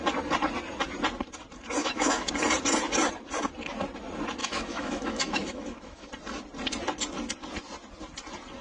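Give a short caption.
Close-up eating sounds: glass noodles slurped and chewed.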